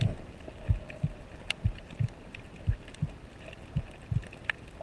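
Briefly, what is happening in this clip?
Underwater noise picked up by a camera below the surface.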